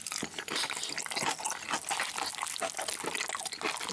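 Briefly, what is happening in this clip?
Close-miked eating: crisp crunching and chewing of kimchi.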